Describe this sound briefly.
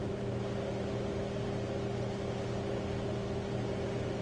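Cummins ISC inline-six diesel of a Blue Bird CS transit bus running at a steady speed, heard from inside the passenger cabin as an even drone.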